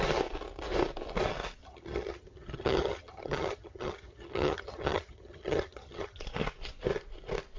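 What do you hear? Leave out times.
Green-coloured frozen ice blocks being bitten and chewed: a continuous run of crisp, brittle crunches.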